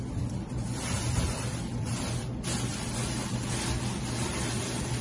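Thin plastic grocery bags rustling and crinkling in irregular surges as produce is handled and pulled out of them.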